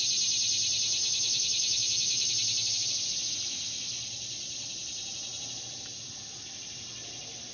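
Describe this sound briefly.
Summer insect chorus.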